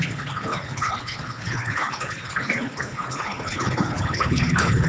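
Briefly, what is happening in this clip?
Water bubbling and trickling in a fish tank from its aeration and filter.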